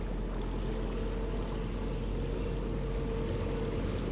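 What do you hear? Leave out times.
Suzuki outboard motor running under way, with water rushing along the hull.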